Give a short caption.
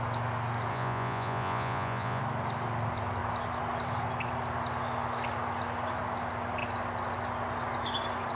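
Virginia rail family calling to one another from the marsh.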